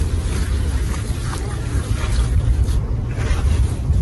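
Wind rumbling on the microphone, with faint wet squelches of minced lamb being kneaded by hand.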